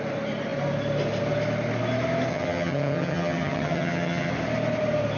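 Linde counterbalance forklift running as it manoeuvres, a steady engine drone with a whine above it that wavers up and down in pitch. It grows louder about half a second in and eases off near the end.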